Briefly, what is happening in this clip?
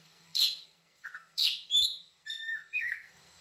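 Oriental magpie-robin (kacer) singing loudly and without pause: a run of clear whistled phrases, many sliding down in pitch.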